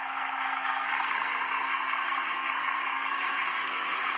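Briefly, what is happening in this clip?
RC truck's simulated diesel engine sound from its onboard sound unit, running steadily.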